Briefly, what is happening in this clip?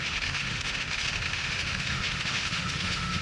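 Cruiser motorcycle riding at a steady cruise: the engine runs evenly under a constant rush of wind and road noise.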